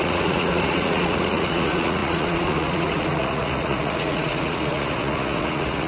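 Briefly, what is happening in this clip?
Fire engine running steadily as it pumps water.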